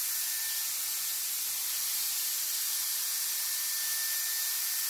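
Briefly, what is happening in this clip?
Dyson Airwrap with the firm smoothing brush running steadily, a rush of air with a thin high whine, as it is brushed through afro hair.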